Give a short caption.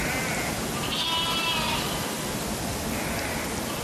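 Lambs bleating.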